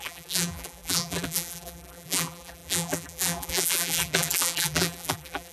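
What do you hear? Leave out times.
Pink fluffy slime being squished, stretched and pressed by hand, giving sharp sticky clicks and pops.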